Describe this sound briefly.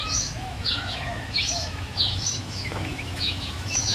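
Young silkie chickens peeping.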